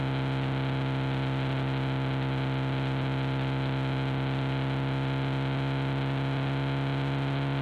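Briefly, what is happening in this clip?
Motorcycle engine running at a steady cruising speed, heard loud and close from the moving bike, as a constant low hum that does not change in pitch. Wind and road rush sound over it.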